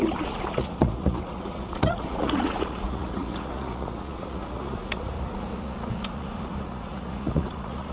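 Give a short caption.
Kayak paddling.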